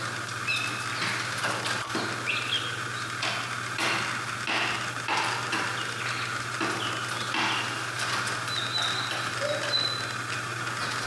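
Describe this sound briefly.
Young game-bird chicks in a brooder (guinea fowl keets, pheasant and prairie chicken chicks) giving scattered short high peeps, with sharp taps in between, over a low steady hum.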